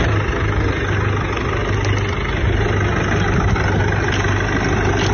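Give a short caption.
Tractor engine idling steadily.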